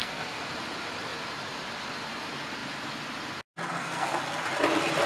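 Model railway trains running on the track: a steady rushing hiss of wheels and motors, cut off briefly about three and a half seconds in. Then a small tank engine's motor and wheels come up louder with a whirring hum as it runs close by.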